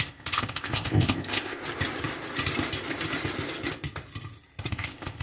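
Popcorn kernels popping fast in sugar syrup inside a covered stainless steel pot, a dense run of sharp pops. A little after halfway the pot is shaken on the gas stove grate, adding a rattle of popcorn against the lid and pot.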